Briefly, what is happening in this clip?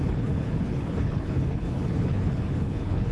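Steady low roar of engine and airflow noise inside the cabin of a Boeing 767-300ER on approach to landing.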